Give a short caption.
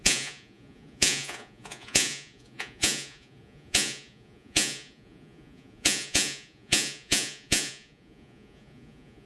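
WE Little Bird (Toucan) gas blowback airsoft pistol firing about twenty shots at a steady pace, each a sharp crack of gas and slide blowback with a short ringing tail.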